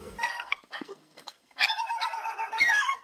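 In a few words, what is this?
dog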